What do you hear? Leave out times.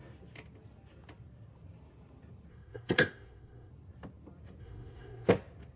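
Scattered sharp knocks and clicks of hand tools and parts being handled at a wooden basket bolted to an ATV's front rack, about half a dozen of them loud. A steady high insect drone runs underneath.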